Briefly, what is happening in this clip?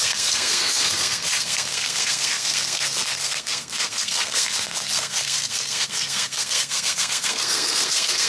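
Shaving brush bristles swirling through soap to build lather: a steady, rapid rubbing and swishing.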